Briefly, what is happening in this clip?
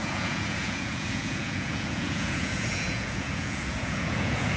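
Business jet engines running as several jets taxi past.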